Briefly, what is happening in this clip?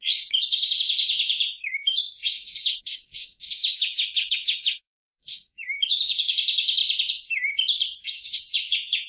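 Bird-lure recording of the 'kapas tembak' bird's noisy chattering calls.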